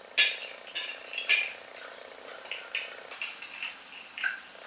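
Metal knife and fork clicking and scraping against a plate while cutting up a rotisserie chicken: about eight sharp, short clinks at uneven intervals.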